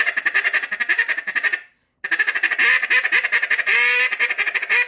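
Duck Lander duck call blown in a rapid feed chatter, two long runs with a short break about one and a half seconds in and a brief sliding note near the middle. The reed is set engraving-up for a more abrupt, raspier feed with less hold.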